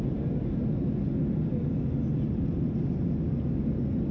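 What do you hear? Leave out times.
Steady low roar inside a jet airliner's cabin at cruise: engine and airflow noise, even and unchanging throughout.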